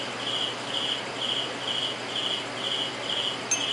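A cricket chirping at a steady rhythm, about two short chirps a second at one high pitch. A single sharp click comes near the end.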